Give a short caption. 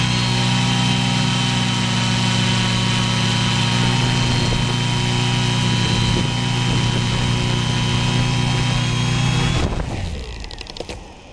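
Quadcopter's electric motors and propellers running with a steady multi-tone hum and whine.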